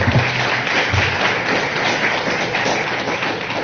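Audience applauding steadily, the dense patter of many hands clapping.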